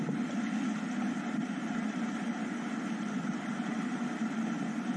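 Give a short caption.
Steady rush of a whitewater river's rapids.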